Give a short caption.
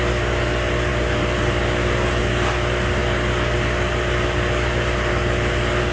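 Steady low electrical hum with a faint hiss underneath, unchanging throughout; nothing else stands out.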